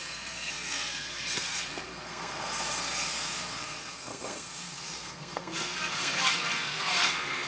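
Sidewinder circular saw crosscutting 2x2 redwood: the motor's whine together with the noise of the blade cutting through the wood, its loudness rising and falling as the cut goes.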